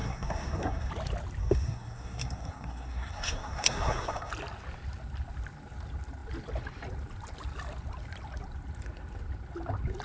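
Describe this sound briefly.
Water sloshing against a boat over a steady low rumble, with scattered small clicks and knocks of handling.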